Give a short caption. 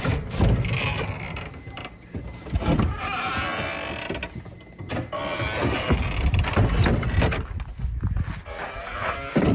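Footsteps and knocks as a wooden door is worked open.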